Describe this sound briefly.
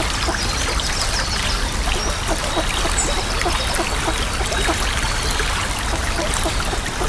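Steady trickling of flowing water.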